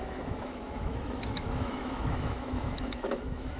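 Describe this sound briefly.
Specialized Turbo Levo e-mountain bike riding on a rough gravel trail: the mid-drive motor whines at a steady pitch under pedal assist over a low rumble from the trail.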